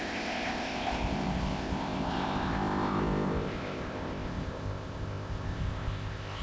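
Ocean surf breaking and washing up a sandy beach, a steady wash that swells a little midway, with wind rumbling on the microphone.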